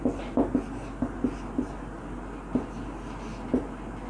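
Marker pen writing on a whiteboard: a run of short, irregular strokes and taps as letters are written.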